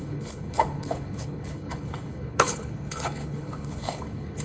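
Metal spoon clinking now and then against a stainless steel mixing bowl while sliced palm heart and onion are stirred together: a few irregular light clicks, the sharpest about two and a half seconds in, over a faint steady hum.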